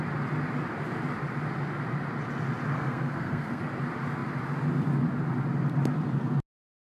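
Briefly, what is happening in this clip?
Steady engine and tyre noise of a moving car, heard from inside the cabin.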